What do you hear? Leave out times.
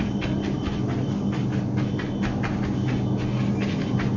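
Silicone pastry brush dabbing a melted butter-and-oil mix onto thin, crinkled phyllo sheets in a glass baking dish: faint, irregular soft crackles and taps.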